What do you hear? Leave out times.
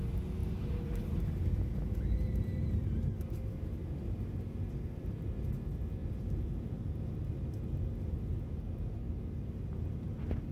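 Airbus A319 turbofan engines heard from inside the cabin over the wing.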